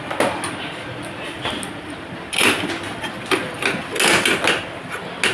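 Scattered small sharp clicks and ticks of a hand screwdriver and screws against the metal frame of an HP LaserJet P1102 laser printer as a screw is driven in; the loudest clicks come a little before halfway and again about two-thirds of the way through.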